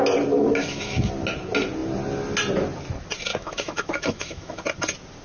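Metal slotted spoon scraping and clinking against a stainless steel bowl while a moist rice mixture is stirred: irregular clinks, louder and busier in the first two seconds, sparser and softer after.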